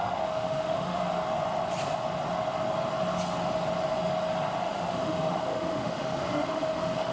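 Steady mechanical whirring hum with one constant mid-pitched tone, and a couple of faint ticks about one and a half and three seconds in.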